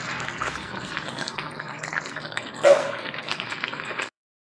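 Chicken curry gravy bubbling in a pan at the boil, with a short clink about two and a half seconds in; the sound cuts off suddenly near the end.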